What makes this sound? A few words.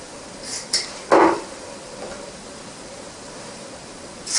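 darts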